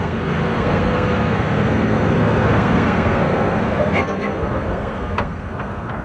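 A steady, low mechanical rumble like engines running, with a couple of faint clicks. It drops away sharply near the end.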